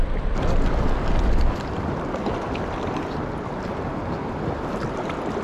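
Steady rush of a river's current, with wind rumbling on the microphone until about one and a half seconds in.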